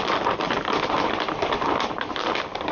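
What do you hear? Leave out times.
Clear plastic vacuum-sealer bag crinkling and crackling in irregular bursts as it is handled and shifted around the rifle inside it.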